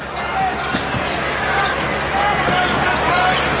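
A basketball being dribbled on a hardwood court, with a few short knocks, over the steady murmur of an arena crowd.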